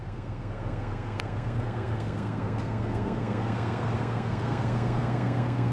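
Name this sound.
vehicle engine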